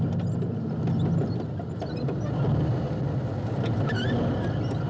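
T-34 tank's engine running steadily at low speed, with clicking and clanking from the tracks and running gear as the tank creeps forward.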